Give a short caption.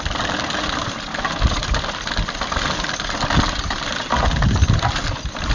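Horse-drawn sickle bar mower cutting pasture grass: a steady, fast clatter of the reciprocating cutter knife and its ground-driven gearing, with occasional low thumps.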